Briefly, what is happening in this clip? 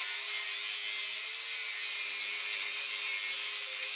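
Angle grinder with an abrasive cut-off disc cutting through the steel shell of a refrigerator compressor.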